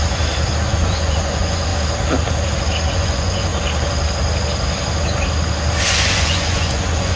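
Steady outdoor ambience: a constant low rumble with insects droning in a steady high buzz over it, and a brief hiss about six seconds in.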